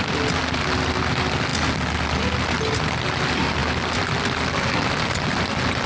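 Electric floor fan running, a steady rush of air over a low motor hum.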